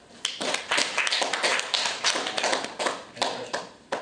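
Applause from a small audience of a few people: uneven hand claps that start about half a second in and stop just before the end.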